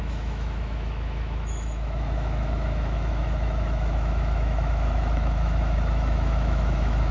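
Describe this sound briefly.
Road vehicle running at speed.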